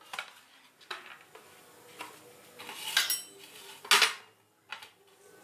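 Stainless steel rolling pin clinking and knocking against a steel plate as parotta dough is rolled out: a string of irregular sharp metallic taps, one with a brief ring, the loudest a little after three and a half seconds in.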